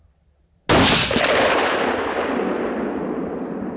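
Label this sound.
rifle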